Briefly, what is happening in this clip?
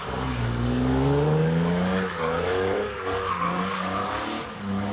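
Nissan 370Z's 3.7-litre V6 revving up and down while drifting, with the tyres squealing and sliding.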